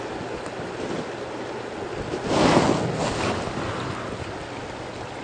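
River current running steadily, with a louder splashy whoosh about two and a half seconds in.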